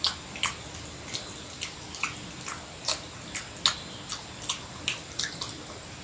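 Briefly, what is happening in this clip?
A person chewing soft bread with the mouth close to the microphone.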